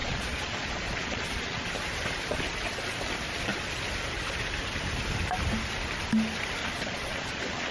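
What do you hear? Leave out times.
Steady rush of a small waterfall, with sharp clicks and crackles from a plastic bottle and a soft water bag as water is squeezed through a filter into the bottle.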